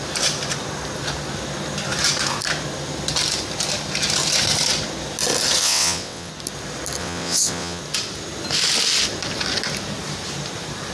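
Kitchen scissors snipping through roasted Hatch chilies: scattered sharp clicks and snips, with a louder half-second scrape about eight and a half seconds in.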